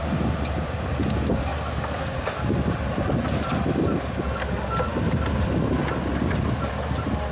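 Shantui DH17C2 bulldozer's diesel engine running steadily under load, with many irregular clanks and crackles as it pushes soil and brush.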